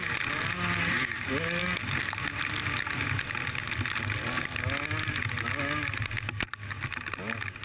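Enduro dirt bike engine heard from the rider's helmet camera, revving up and down so the pitch keeps rising and falling. It eases off and gets quieter about six and a half seconds in.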